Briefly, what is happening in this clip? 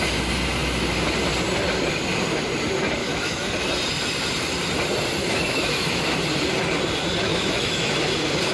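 Argo Wilis passenger train, led by a diesel locomotive, running downhill through the station.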